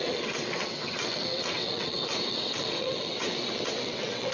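Narrow-gauge locomotives at close range: a steady high hiss with sharp metallic clicks about twice a second over a low rumble.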